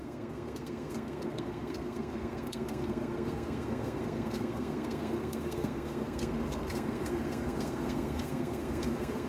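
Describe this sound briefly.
Steady mechanical drone.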